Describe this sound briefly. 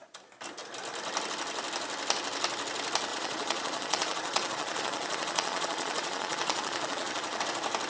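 Janome electric sewing machine quilting a long straight line through fabric and batting. A few faint clicks.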